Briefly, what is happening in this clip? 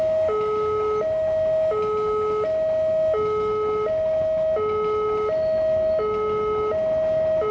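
Railway level-crossing warning alarm sounding a repeating high-low two-tone signal while a passenger train passes.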